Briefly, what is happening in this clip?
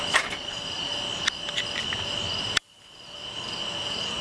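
Night insects chorusing.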